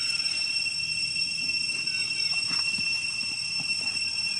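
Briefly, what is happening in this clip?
Steady high-pitched insect drone.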